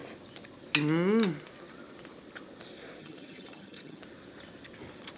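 A man's short wordless vocal exclamation about half a second in, its pitch rising then falling, as he eats very spicy noodle salad; a few light clicks near the end over a steady faint background hiss.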